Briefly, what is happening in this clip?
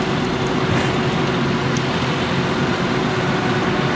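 A John Deere 5075E tractor's diesel engine runs steadily under load with a steady tone on top as its front loader dumps soil into a dump truck.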